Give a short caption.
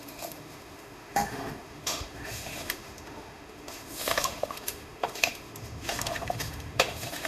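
A ladle knocking and scraping against the side of a pressure cooker pot while stirring a thick chicken curry.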